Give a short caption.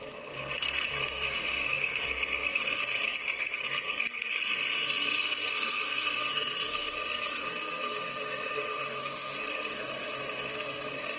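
Handling knocks and clicks.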